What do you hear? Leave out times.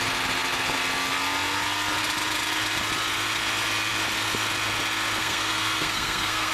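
Ultralight aircraft's pusher engine and propeller running steadily while taxiing.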